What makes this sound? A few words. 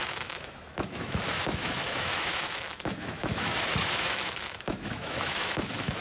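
fireworks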